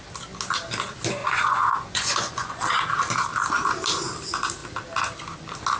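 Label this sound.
paper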